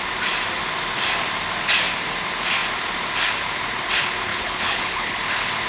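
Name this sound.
steam locomotive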